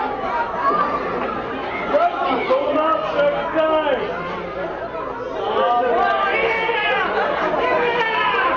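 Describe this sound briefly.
Crowd chatter: many voices talking at once, echoing in a large indoor pool hall.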